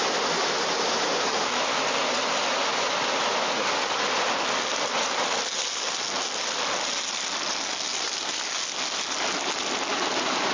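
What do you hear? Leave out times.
A rocky forest stream rushing steadily over a small cascade.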